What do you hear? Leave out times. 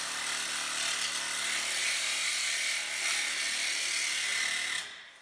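Hand-held power tool running steadily as it cuts through the steel body of a 2018 VW Passat.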